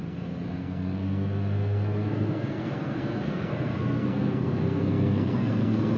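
A motor vehicle's engine running with a low hum, growing steadily louder.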